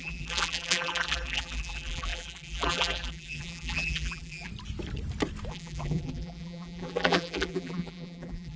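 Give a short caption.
A hooked grouper splashing and thrashing at the surface beside a kayak, with repeated sharp splashes and knocks. Under it runs the steady low hum of an electric trolling motor.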